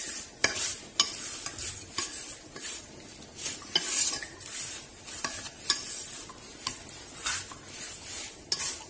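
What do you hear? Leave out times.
Metal spoon stirring raw sliced pork belly with seasonings in a non-stick pot, mixing the marinade through the meat, with irregular clicks and knocks of the spoon against the pot.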